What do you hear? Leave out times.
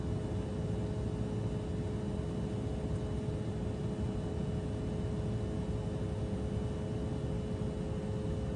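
Cabin noise of an Embraer E175 in the climb: its wing-mounted GE CF34 turbofans running steadily under a deep rush of airflow, with a steady hum of several tones on top.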